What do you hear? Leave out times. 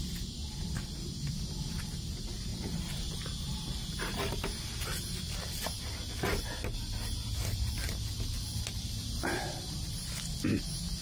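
A steady high insect drone, with scattered short scratches and taps as a dog paws and sniffs at the soil and leaf litter while hunting a mole.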